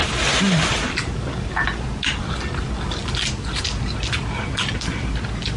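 Close-miked mouth sounds of a person eating: chewing and wet lip-smacking, with short clicks scattered irregularly throughout. A brief breathy sound comes about half a second in.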